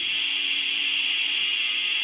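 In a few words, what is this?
buzzer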